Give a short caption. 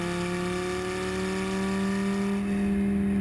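Lamborghini Gallardo LP 570-4 Superleggera's 5.2-litre V10 exhaust, recorded right at the tailpipe while driving.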